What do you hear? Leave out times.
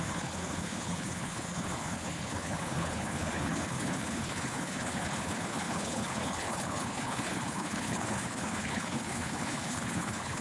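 Kubota rice combine harvester's diesel engine running steadily as the machine cuts rice.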